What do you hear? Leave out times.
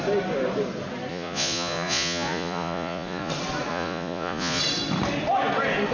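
HEMA training swords clashing blade on blade several times: sharp clacks, one with a brief metallic ring.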